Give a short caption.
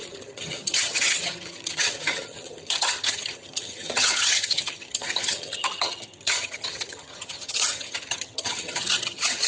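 Crisp fried fuchka (pani puri) shells being crushed by hand into a steel mixing bowl.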